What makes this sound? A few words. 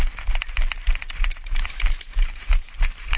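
footsteps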